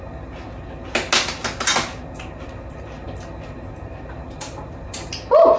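A person tasting hot homemade salsa on a tortilla chip: a few short, sharp mouth sounds about a second in, then a brief voiced exclamation near the end as the heat hits.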